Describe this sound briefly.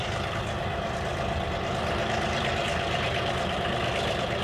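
Victorian Railways Y-class diesel-electric locomotive (Clyde-built EMD G6B with a two-stroke EMD 567C engine) running, with its engine and wagons rumbling as it draws near.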